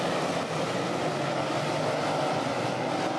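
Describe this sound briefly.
A field of non-winged USAC sprint cars racing on a dirt oval, their V8 engines running hard together in a steady, loud din. The engine pitch swells and falls as the cars go down the straights and through the turns.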